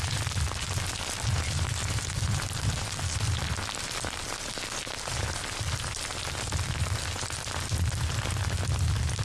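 Dense crackling and popping over a low rumble that swells and fades every second or two.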